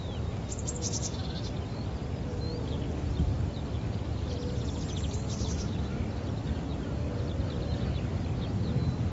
Morasko, Poligonowa Road - at the pond
Polska, European Union, 25 April 2013